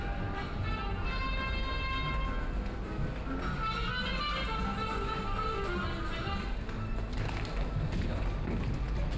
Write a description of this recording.
In the Elevator, Sony PCM D50 + Soundman OKM II